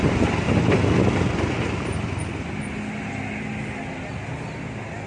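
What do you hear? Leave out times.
Road traffic noise.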